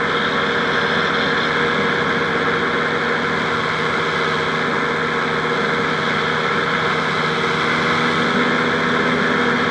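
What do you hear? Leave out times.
Rotax 582 two-stroke twin engine of a powered parachute running at a steady speed, with no change in pitch or level.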